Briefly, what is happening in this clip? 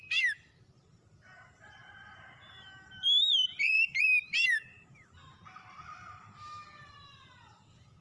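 Oriental magpie-robin (kacer) singing.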